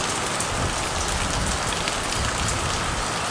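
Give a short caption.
Steady heavy rain falling on foliage and the ground.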